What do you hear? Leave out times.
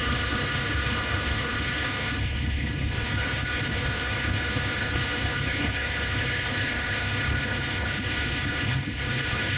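Dremel rotary tool with a tungsten carbide point running at a steady high whine while engraving a decorative pattern into a metal knife band.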